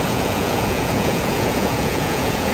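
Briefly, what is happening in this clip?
Shallow stream rushing over rocks.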